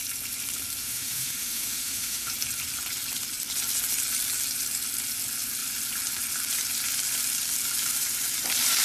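Ginger pieces frying and sizzling in hot oil with nuts, chana dal and spices in a nonstick frying pan, stirred with a wooden spatula. This is the tempering for semolina upma. The sizzle grows louder about four seconds in and again near the end.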